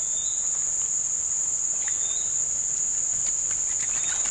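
A steady, high-pitched drone of insects. Three short high chirps come about two seconds apart, and a few faint clicks follow near the end.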